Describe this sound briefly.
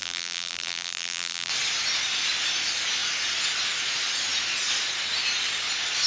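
A large flock of migrating birds calling together overhead, many overlapping calls merging into a dense, continuous din, recorded on a cell phone.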